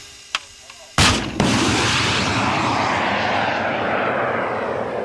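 FGM-148 Javelin anti-tank missile launch. After a short click, two sharp bangs come close together about a second in: the soft-launch ejection, then the flight motor igniting. The rocket motor's rushing hiss follows and slowly fades as the missile flies away.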